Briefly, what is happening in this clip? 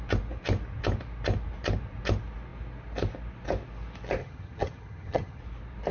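Folding knife (Mikihisa double-bevel moroha) dicing jalapeño strips on a cutting board.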